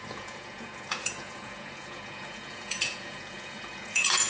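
Cream sauce simmering gently in a stainless steel pan, with a few short scrapes of a wooden spatula stirring it, about one, three and just after four seconds in, the last the loudest.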